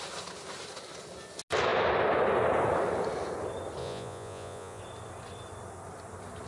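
A single rifle shot about one and a half seconds in, its report rolling away and fading over a couple of seconds. The bullet strikes the lid of the Tannerite container without setting off the Tannerite.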